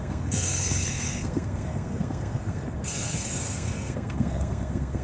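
Firefighter breathing through a Scott SCBA facepiece and demand regulator: a loud hiss of air with each breath, about every two and a half seconds.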